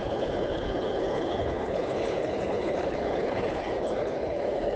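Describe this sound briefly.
Small gas canister backpacking stove burning under a pan of morel mushrooms frying in butter: a steady rushing hiss.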